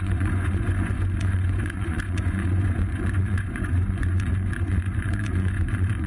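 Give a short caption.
Steady, loud rumble of a road bicycle rolling on asphalt: tyre and road vibration carried up the seat post into a GoPro Hero 2 mounted there, mixed with wind rush on the camera.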